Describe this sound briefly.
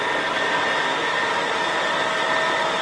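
Shark Rotator upright vacuum running on shag carpet with a steady motor whine.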